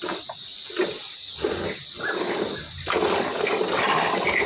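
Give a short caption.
A cow being milked by hand into a plastic bucket: rhythmic squirts of milk hitting the bucket.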